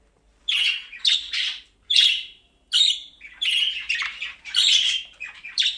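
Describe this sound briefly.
Budgerigar chirping and chattering.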